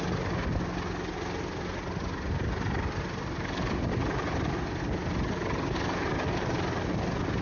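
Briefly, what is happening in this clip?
Large rescue helicopter hovering overhead, its rotors and engines giving a steady hum.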